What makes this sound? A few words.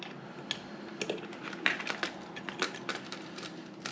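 metal tap parts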